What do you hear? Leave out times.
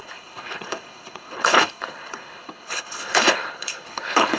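Clear plastic and cardboard toy packaging being cut and worked open with scissors: irregular crinkling and crackling, with many sharp clicks and snaps as the plastic lid is pried loose.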